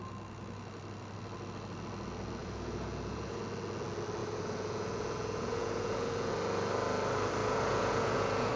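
Distributor testing machine's motor spinning a Ferrari twin-points distributor, getting steadily louder as its speed is wound up to test the centrifugal advance, then easing slightly near the end.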